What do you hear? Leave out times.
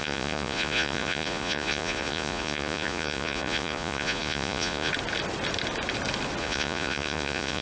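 Underwater reef ambience picked up by a submerged camera: a faint steady hiss overlaid with many irregular sharp clicks that make a continuous crackle.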